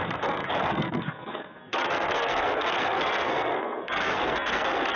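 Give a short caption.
Rapid strings of pistol shots from a Smith & Wesson M&P, fired at arm's length and loud enough to pin the recording at full scale, with a few short pauses between strings.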